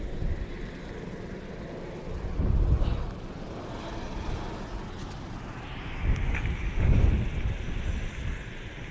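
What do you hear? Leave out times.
Strong squall wind ahead of a hurricane, buffeting a phone's microphone in uneven low gusts.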